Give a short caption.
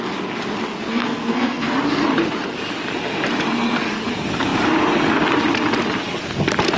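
Fezzari La Sal Peak mountain bike riding a dirt trail.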